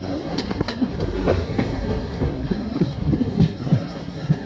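Diesel railcar running slowly through station points, its wheels clicking irregularly over rail joints and switches above a low rumble, with a faint wheel squeal in the second half.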